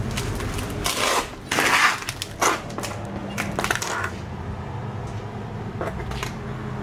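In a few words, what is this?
clatter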